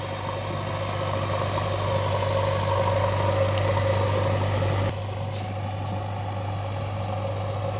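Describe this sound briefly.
JCB 3DX backhoe loader's diesel engine running steadily as the machine works through mud, a constant low hum.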